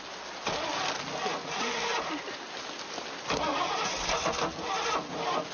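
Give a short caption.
A car engine starting and running under steady rain.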